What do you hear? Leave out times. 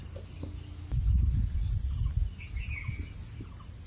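Crickets chirping.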